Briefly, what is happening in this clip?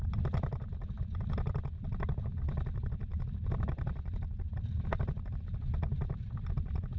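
Vehicle driving fast on a rough dirt road, heard from inside the cabin: a steady low road-and-engine rumble with frequent knocks and rattles from gravel and bumps.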